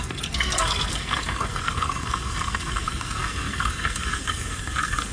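Carbonated canned grape chuhai being poured from the can into a stainless steel mug, a steady pour with a fine crackling fizz.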